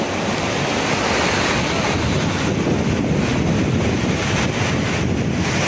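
Strong storm wind gusting through palms and trees and buffeting the phone's microphone: a loud, steady rushing noise that surges a little from moment to moment.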